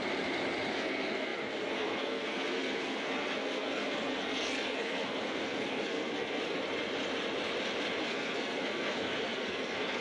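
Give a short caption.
Rio Grande EMD F9 diesel locomotives hauling a passenger train past, engines running with a steady drone over the rumble and clatter of wheels on rail.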